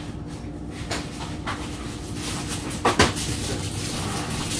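A few faint knocks and clicks of things being handled and moved in a kitchen, the loudest pair about three seconds in, over a steady low hum.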